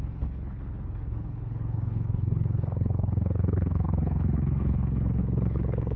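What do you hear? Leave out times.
Bell Boeing V-22 Osprey tiltrotor flying low past in helicopter mode, a heavy rotor and engine drone.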